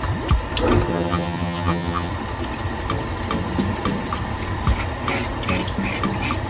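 Tap water running steadily into a stainless steel sink, with a few short knife-scraping sounds as green banana peel is cut away, about five seconds in.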